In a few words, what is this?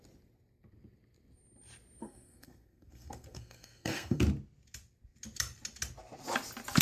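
cordless screwdriver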